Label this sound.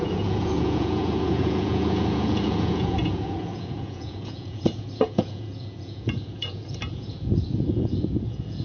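bolt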